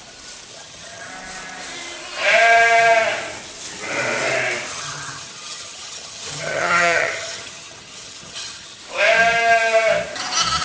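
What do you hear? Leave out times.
Sheep bleating.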